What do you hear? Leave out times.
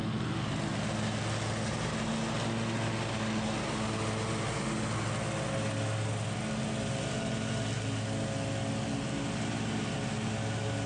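Engine of a Scag V-Ride stand-on mower running steadily at working speed while it pushes leaves, with no change in pitch or level.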